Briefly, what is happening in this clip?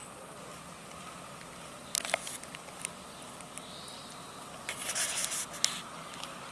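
Footsteps on a gravel path.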